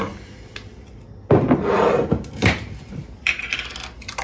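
Thick marinara sauce sliding and plopping out of an upturned glass jar into a stainless steel pot. A sharp knock of the glass jar comes about one and a half seconds in, and another comes about a second later.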